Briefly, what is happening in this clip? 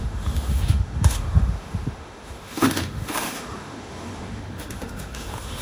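A trowel scraping and tapping as cement mortar is pressed into the brick wall around a boiler flue pipe, in short scrapes and clicks at irregular intervals.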